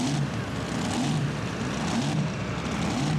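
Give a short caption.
Engine of a pulling truck or tractor running hard under load, its pitch rising and falling, with several abrupt breaks in the sound.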